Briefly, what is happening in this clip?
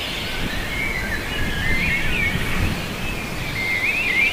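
Mixed forest birdsong: several birds chirping and trilling at once.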